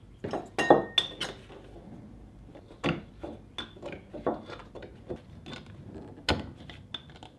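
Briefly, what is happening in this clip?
Scattered light clicks, taps and metallic clinks of a steel ring and hand tools set down and handled on a wooden block.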